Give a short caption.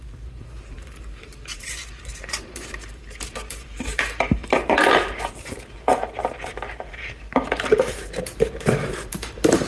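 Hands handling a cloth dust bag, a small cardboard gift box and a leather card holder on a countertop.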